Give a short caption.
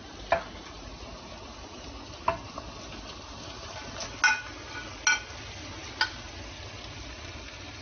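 Steel ladle clinking and scraping against a glass baking dish and a non-stick pan's rim as shredded cabbage is scooped into the pan.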